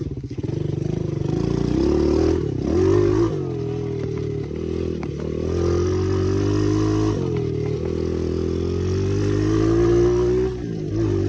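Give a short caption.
Small dirt bike engine being ridden, its revs climbing and dropping repeatedly as the throttle opens and closes.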